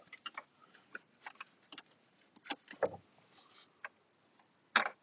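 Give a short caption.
Hands working on parts inside a car's dashboard: irregular clicks, taps and light rattles of metal and plastic parts and tools.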